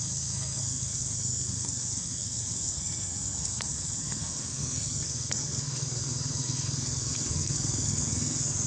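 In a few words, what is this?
motor vehicle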